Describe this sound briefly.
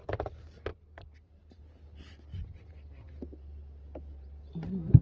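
Sharp clicks and knocks of a beehive being opened and worked with a hive tool, over a steady low hum. A short, low animal call.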